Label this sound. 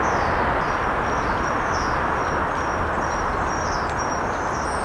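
birds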